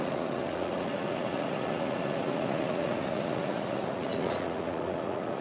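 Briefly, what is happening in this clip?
Onboard sound of a NABI 416.15 transit bus running steadily under load, heard from inside: its Caterpillar C-13 diesel engine and ZF six-speed automatic transmission, with road and tyre noise.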